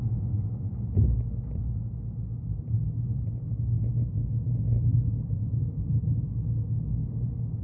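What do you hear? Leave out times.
Car driving on a road, a steady low rumble of engine and tyre noise.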